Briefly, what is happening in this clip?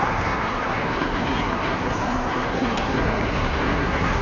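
Container wagons of a long intermodal freight train rolling past at speed: a steady rumble of steel wheels on rail.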